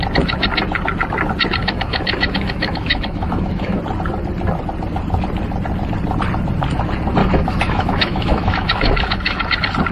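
A boat's outboard motor runs with a low, steady rumble. Over it comes rapid, even clicking, about ten clicks a second, in two bouts of a few seconds each.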